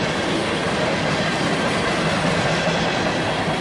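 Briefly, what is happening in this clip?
CSX manifest freight train's tank cars and boxcars rolling past at close range.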